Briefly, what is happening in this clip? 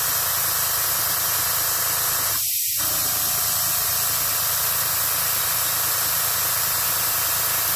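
Master airbrush gun blowing a steady stream of compressed air: a continuous hiss as air is blown over wet alcohol ink on paper to push and spread it.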